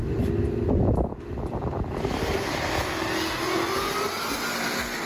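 Drag car engine running hard and accelerating: a low rumble that is loudest about a second in, then from about two seconds in a wide rushing sound with a slowly rising whine, easing off near the end.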